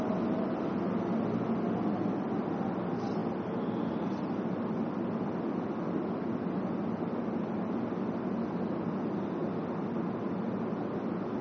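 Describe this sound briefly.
Keihan electric train running on the line, heard from on board: a steady rumble of wheels on rails.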